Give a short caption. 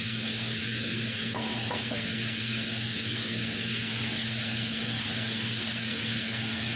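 Steady hiss, like food sizzling in a pan, over a low hum.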